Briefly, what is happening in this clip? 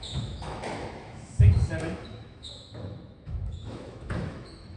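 Squash ball being struck back and forth in a rally: sharp, irregular racket hits and wall impacts, echoing in the walled court.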